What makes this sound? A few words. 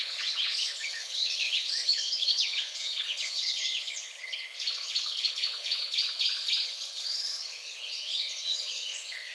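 birds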